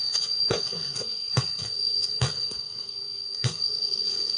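A ball being kicked and juggled with bare feet, its bounces and kicks making about six sharp, irregularly spaced thuds, over a steady high-pitched drone.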